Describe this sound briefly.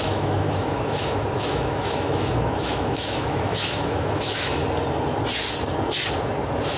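Silicone spatula scraping and rubbing across a nonstick pan, stirring sugar-coated young coconut strips as they are dried out for coconut jam; quick, irregular strokes over a faint steady low hum.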